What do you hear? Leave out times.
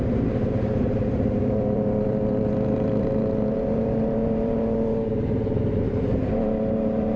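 Motorcycle engine running at road speed under wind rumble.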